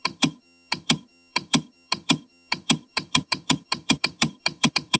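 Computer mouse buttons clicking repeatedly. The clicks come in pairs at first, then in a quicker run of about five a second.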